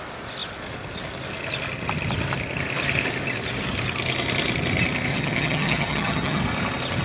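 A truck engine running nearby, swelling louder about one and a half seconds in and holding steady.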